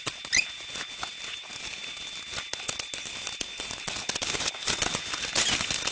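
Bubble wrap and plastic wrapping crinkling and crackling as it is cut and pulled off a cardboard box, in irregular clusters of small crackles, with a short rising squeak about half a second in.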